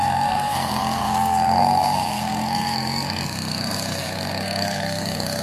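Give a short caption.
Small two-stroke engine of a backpack brush cutter running continuously, its revs wavering up and down as the throttle is worked.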